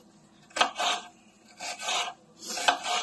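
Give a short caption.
Kitchen knife slicing through a green bell pepper on a wooden cutting board.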